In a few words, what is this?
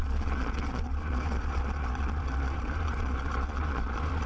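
kart engine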